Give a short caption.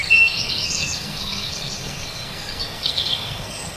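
Several songbirds singing over one another in repeated chirps and short trills.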